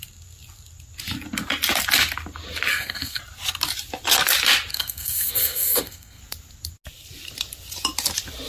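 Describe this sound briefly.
Cricut transfer tape being peeled from its gridded backing sheet in short crackly tearing rasps, with plastic film crinkling as it is handled.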